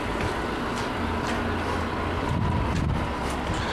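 Steady outdoor background noise with a low, even hum that settles in about a second in, and a few soft low bumps between two and a half and three seconds in.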